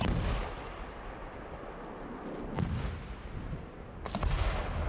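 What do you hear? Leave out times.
4-inch aerial display firework shells going off.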